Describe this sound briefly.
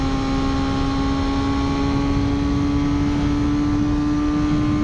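Supersport motorcycle engine running at steady highway cruising speed under heavy wind and road rush.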